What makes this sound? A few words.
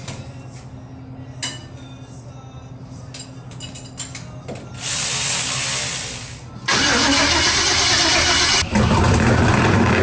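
truck engine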